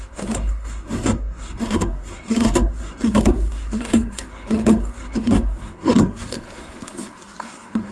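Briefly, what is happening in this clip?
Folding knife blade carving wood.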